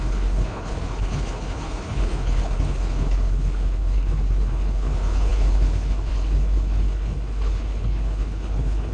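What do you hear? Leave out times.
Heavy rain and strong wind buffeting a moving van, heard from inside the cabin: a steady, loud rushing noise with a deep rumble of wind.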